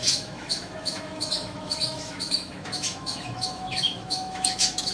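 Large taro leaves crinkling as hands fold them around a layer of ground chana dal paste. Over it runs a steady row of short, high chirps, about three a second.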